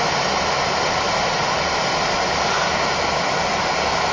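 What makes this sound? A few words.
rushing noise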